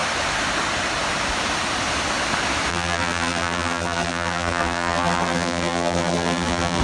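Steady rush of water from the Steinsdalsfossen waterfall and the rocky river below it, growing a little louder past the middle.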